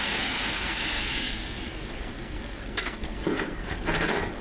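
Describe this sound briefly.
Concrete pouring down a steel chute into foundation formwork.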